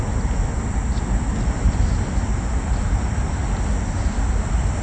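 A steady chorus of night insects trilling in the grass, over a low rumble.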